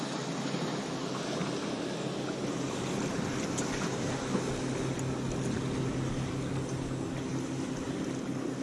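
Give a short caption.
A motorboat engine drones steadily over the hiss of water and wind.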